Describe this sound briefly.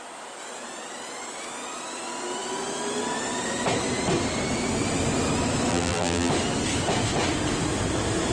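Nagoya Municipal Subway 3000-series electric train pulling away and accelerating, its chopper-controlled traction motors giving a whine of several tones that rise in pitch. As the cars pass close by, a loud running rumble sets in with repeated clacks of wheels over rail joints.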